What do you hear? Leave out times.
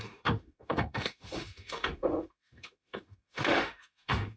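Radiator being wiggled and worked up out of a 2011 Jeep Grand Cherokee's engine bay: a run of irregular knocks and clunks as it bumps against the surrounding parts.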